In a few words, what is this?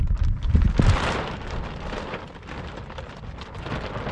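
plastic sheet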